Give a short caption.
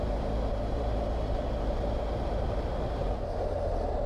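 BMW R1250GSA's boxer-twin engine running at a steady road speed, mixed with wind and road noise on the camera microphone.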